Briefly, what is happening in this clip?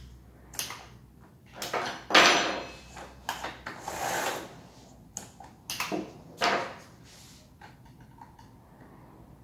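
Riwall electric chainsaw being handled during assembly: its metal chain rattling and sliding on the bar, with plastic and metal parts clicking and knocking in short, irregular clatters.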